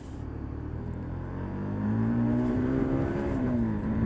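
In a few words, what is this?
motorcycle engine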